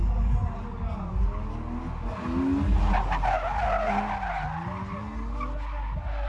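A car's engine revving up and down, with tyres skidding as it drifts through a gymkhana course. The skid is loudest about two and a half to four and a half seconds in.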